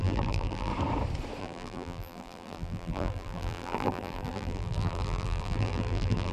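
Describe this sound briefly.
Wind buffeting the microphone during a fast mountain-bike descent, with the bike rattling and knocking over rough trail.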